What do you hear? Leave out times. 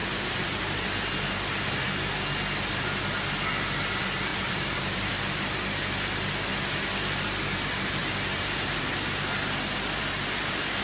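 Bottle inverting sterilizer line running: a steady, even machine noise with a constant low hum, from the drive motors and chain conveyor turning juice bottles upside down.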